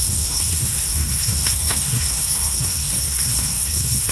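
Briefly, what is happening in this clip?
Chickens clucking in the background.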